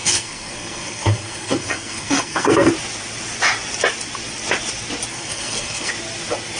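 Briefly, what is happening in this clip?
Coarse salt crunching under a hand pressing and patting it down over a fish in a baking dish: scattered short crunches and clicks.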